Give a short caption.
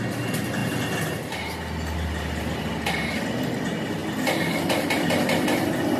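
Machine-shop noise.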